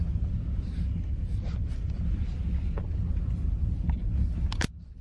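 Low, steady rumble of a car driving, heard from inside the cabin, with wind buffeting the microphone. A sharp click comes near the end, and the rumble then drops off sharply.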